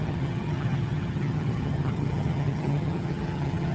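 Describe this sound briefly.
Steady low rumble of street traffic.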